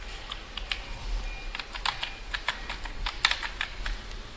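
Computer keyboard keys tapped in irregular short runs as a word is typed into a text editor.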